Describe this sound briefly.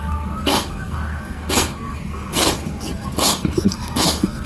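A cat sneezing again and again.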